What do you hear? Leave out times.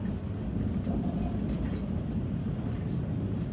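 Older MBTA Red Line subway car running, heard from inside the car: a loud, steady low rumble of wheels and motors.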